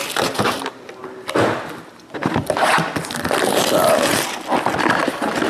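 Foil trading-card pack wrappers crinkling as packs are handled, in several irregular bursts.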